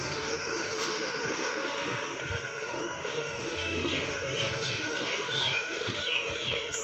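Steady rumbling wind and road noise from a camera moving alongside runners, with a bird's quick run of high chirps about three to four seconds in.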